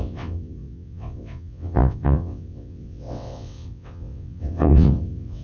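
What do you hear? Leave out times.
Heavy thuds of an Indo Board balance board, its deck and roller landing under a man's feet during tricks.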